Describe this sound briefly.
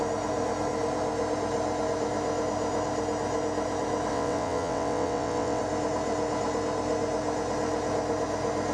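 Hoover AC158 Classica 1000 front-loading washing machine on spin, its motor and drum turning at a steady high speed and giving a steady whine of several tones over a rushing hum.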